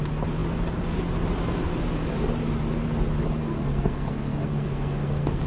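Four-wheel-drive vehicle's engine running at a steady low speed, a constant hum, with its tyres rolling over a rough gravel track and a few faint ticks from stones.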